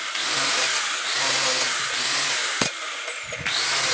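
A 100 mm angle grinder with a flap disc grinding a steel strip in short passes: a harsh grinding hiss while the motor's high whine drops under load and recovers between passes. About three seconds in there is a click and a short quieter gap, then grinding resumes.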